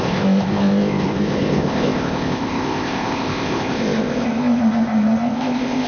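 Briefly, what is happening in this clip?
Renault Clio Cup race car's four-cylinder engine running hard at high revs.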